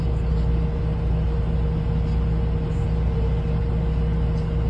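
Semi truck's diesel engine idling, heard inside the cab: a steady low drone with a thin steady tone above it.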